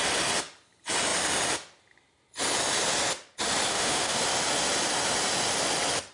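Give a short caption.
Can of compressed-air duster held upside down and spraying onto a heated stainless steel fridge door to shock-cool the dented metal: four hissing bursts.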